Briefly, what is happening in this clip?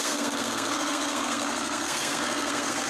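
1979 Lister ST2 two-cylinder air-cooled diesel engine running steadily on its own, freshly bled and brought back to life.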